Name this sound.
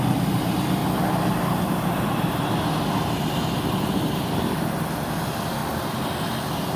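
diesel engine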